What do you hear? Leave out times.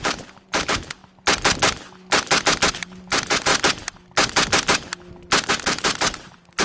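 Rifle gunfire: rapid strings of sharp shots, two to five in quick succession, repeated a dozen or so times without a break.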